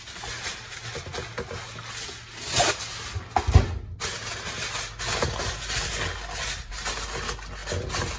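Aluminium foil crinkling and rustling as it is pulled over a glass baking dish and crimped around the rim, with a few sharper crackles near the middle.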